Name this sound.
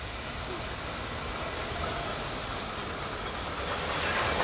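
steam locomotive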